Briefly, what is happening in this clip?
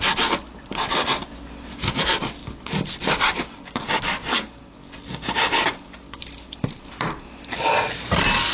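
A kitchen knife chops in quick, uneven strokes on a wooden cutting board.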